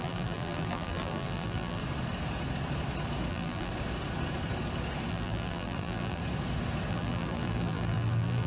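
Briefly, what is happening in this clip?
Delivery truck's engine idling steadily.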